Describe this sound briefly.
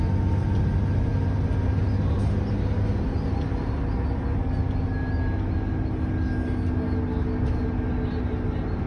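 Alexander Dennis Enviro400 double-decker bus on a Trident chassis accelerating hard under full kickdown, heard from inside the saloon. The diesel engine note climbs and falls back at each automatic upshift, with the gaps between changes lengthening. A whine rises steadily with road speed.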